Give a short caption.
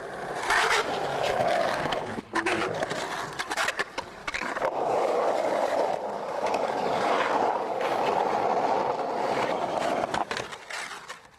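Skateboard wheels rolling on pavement, broken by several sharp clacks of the board striking the ground.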